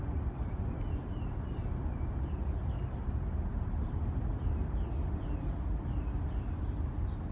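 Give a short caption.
Steady low outdoor rumble.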